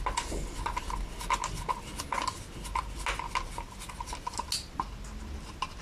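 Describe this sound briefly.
Plastic battery-pack housing being unscrewed with a hand screwdriver and pried apart: scattered light clicks, ticks and scrapes of the screwdriver and plastic case.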